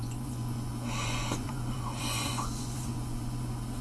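A man breathing softly, two breaths a little over a second apart, over a steady low hum.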